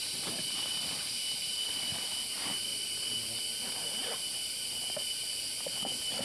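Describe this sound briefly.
Steady high-pitched drone of insects in forest, with scattered light rustles and knocks from a canvas backpack being handled and feet shifting on dry leaf litter.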